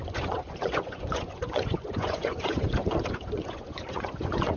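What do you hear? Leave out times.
Water lapping and gurgling along the hull of a small wooden Shellback sailing dinghy under way, an irregular run of small splashes, with wind rumble on the microphone.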